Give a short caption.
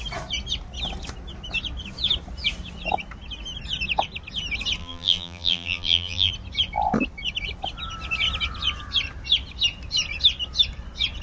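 A brood of young chicks peeping constantly in rapid, high little calls, with the mother hen giving a couple of short, lower clucks.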